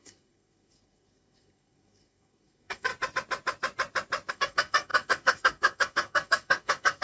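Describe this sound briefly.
Junglefowl hen calling.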